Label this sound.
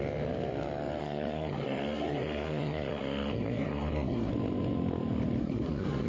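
ATV engines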